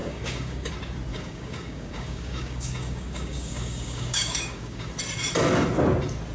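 Kitchenware being handled: scattered small ticks, a metallic clink about four seconds in, then a louder clatter of pots and dishes just under five and a half seconds in, over a low steady hum.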